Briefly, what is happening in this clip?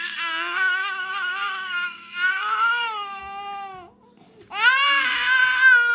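Baby crying after its pacifier has been pulled from its mouth: a few short fussing sounds.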